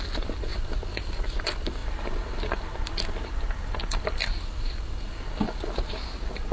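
Close-miked chewing of a mouthful of whipped-cream cake: soft, wet mouth clicks and smacks coming irregularly, over a steady low hum.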